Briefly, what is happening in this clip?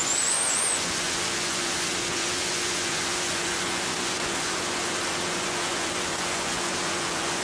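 Small boat's engine running at a steady speed with a constant hum, under a heavy rush of wind and water.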